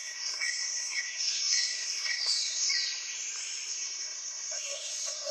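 Forest insects and birds: a steady high insect drone, with a short chirp repeating about every half second and several falling whistled calls, then a run of quick lower notes near the end.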